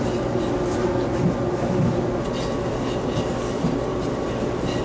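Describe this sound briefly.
Hands pressing and patting a soft bread-dough ball flat on a floured silicone baking mat: quiet rubs and light taps.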